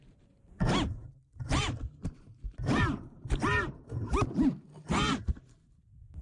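A 5-inch FPV racing quad's brushless motors revving up and dropping back in about six short blips, props whacking dry grass: the crashed quad, lying upside down in the grass, is being flipped back upright.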